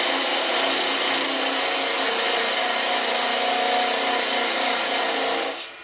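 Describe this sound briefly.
Parting tool cutting grooves into a spinning wooden blank on a Laguna wood lathe, making the first parting cuts between the rings.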